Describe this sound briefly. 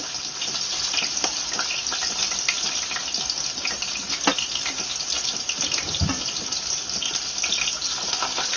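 Crucian carp frying in hot oil in a frying pan.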